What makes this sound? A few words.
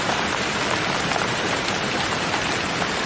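rain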